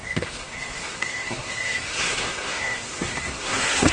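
A 2014 Toyota Fortuner's warning chime beeping steadily, about twice a second, with the driver's door open. A knock about half a second in and another near the end as someone climbs into the driver's seat.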